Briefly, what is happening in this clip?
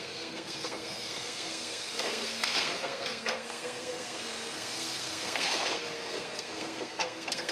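Demolition excavator running, its sorting grapple crunching and scraping through brick rubble, wood and sheet metal with several clattering crashes.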